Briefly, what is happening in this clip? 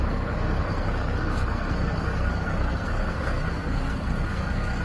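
Truck engine idling steadily, a deep even rumble.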